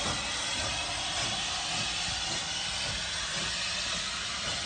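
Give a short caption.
Steam locomotive letting off steam: a loud, steady hiss that slowly fades, over a low rumble.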